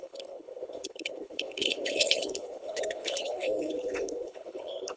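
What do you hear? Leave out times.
Small screwdriver turning out the bottom-case screws of an HP 2000 laptop: scattered light clicks and scraping of the tip in the screw heads, with taps on the plastic case.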